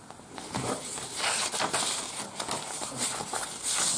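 Paper rustling and sliding as the pages of a handmade junk journal are turned and paper tags and cards are handled: soft, irregular rustles and scrapes.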